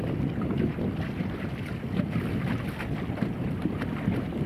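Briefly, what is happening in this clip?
Wind buffeting the microphone: a steady low rumble with a few faint ticks scattered through it.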